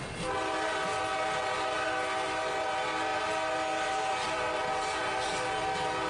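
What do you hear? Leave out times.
Empty covered hopper cars rolling past, the wheels clattering over rail joints, while the lead GE C44-9W locomotive's chord air horn sounds up the line.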